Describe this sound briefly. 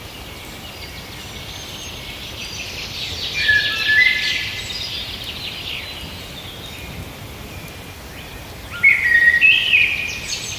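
Common blackbird singing in the distance.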